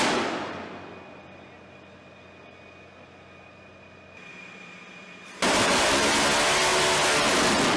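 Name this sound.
Gatling gun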